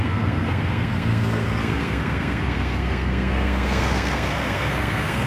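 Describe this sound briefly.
Two GE B23-7 diesel-electric locomotives running steadily under load as they pull a freight train past.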